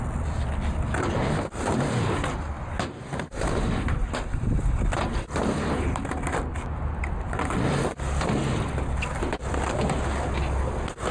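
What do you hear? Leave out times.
Skateboard rolling on asphalt and a quarter pipe, with many sharp clacks and thuds of the board hitting the ramp and the ground.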